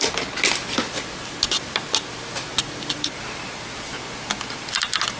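Scattered small clicks and taps from a pocket camcorder's plastic casing being picked up and handled, with a quick run of clicks near the end.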